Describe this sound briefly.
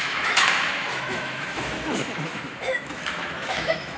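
Ice hockey play in an indoor rink: sharp clacks and thuds of sticks, puck and boards over a steady rink noise, with a few brief shouts.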